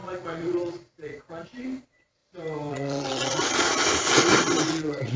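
A long slurp of ramen noodles being sucked into the mouth, starting about two and a half seconds in and growing louder. It follows a couple of seconds of brief voice sounds.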